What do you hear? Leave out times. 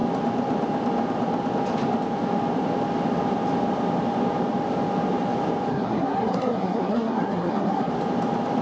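Steady running hum of a benchtop laser welder's cooling fan, with a steady whine in it, and a few short runs of rapid faint high-pitched ticks.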